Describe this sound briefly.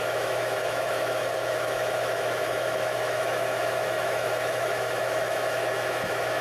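Steady whirring hum of a small electric motor that holds one constant mid-pitched tone.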